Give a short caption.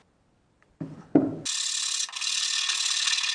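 Hand tools shaping a maple axe-handle blank: repeated scraping strokes of a hand plane across the wood, broken by short gaps.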